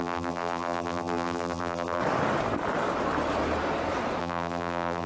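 Outdoor street noise with a passing vehicle: a rushing sound swells about one to two seconds in and slowly fades.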